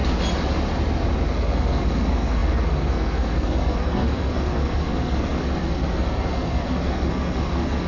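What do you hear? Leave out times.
Steady low rumble of a police patrol car's engine and road noise heard inside the cabin.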